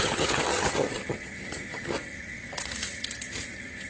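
Crusty bread roll crackling as a knife cuts through its crust and the halves are pulled apart: a dense crackle through the first second, then scattered crackles.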